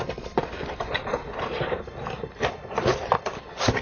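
Items being handled inside an open cardboard box: irregular clicks, taps and rustles of cardboard and packaging as a hand rummages through it.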